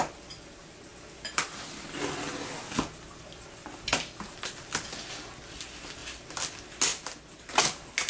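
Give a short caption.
Cardboard shipping box being opened: a hand-held cutting tool slits and scrapes along the packing tape, and the cardboard flaps rustle and knock. It comes as irregular sharp clicks and scrapes.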